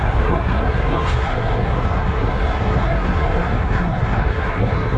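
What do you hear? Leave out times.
Wind rushing over the microphone of a camera on a road bike racing at speed. Under it runs a constant hum with several steady tones.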